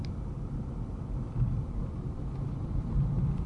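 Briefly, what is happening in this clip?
Car driving on a city street, heard from inside the cabin: a steady low rumble of engine and tyres on the road.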